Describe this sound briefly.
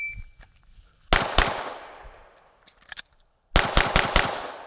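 A PACT Club Timer III shot timer gives one short start beep.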